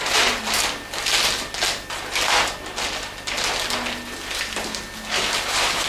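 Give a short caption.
White wrapping being handled and unfolded by hand, rustling and crinkling in a string of irregular bursts.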